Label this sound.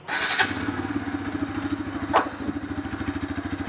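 motorcycle engine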